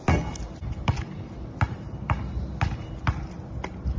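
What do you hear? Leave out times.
Basketball bouncing on asphalt.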